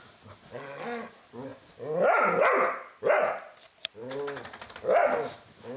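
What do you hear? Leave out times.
Galgo and sloughi dogs play-fighting, growling and barking in repeated short bursts.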